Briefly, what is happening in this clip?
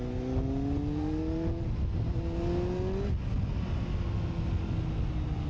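Superbike engine pulling hard.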